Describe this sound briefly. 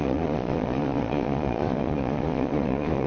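81-717/714.5A subway train running along the track: a steady rumble of wheels on rail with a low, even hum.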